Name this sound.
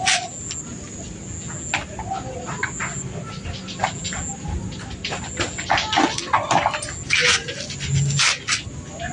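angle grinder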